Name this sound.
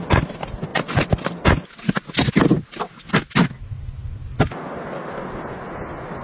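firewood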